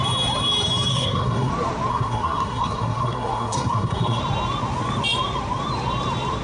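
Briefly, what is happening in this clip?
Police vehicle siren in a rapid yelp.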